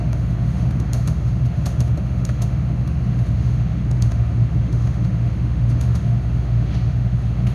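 A steady low hum with scattered light clicks and taps, like keys being pressed.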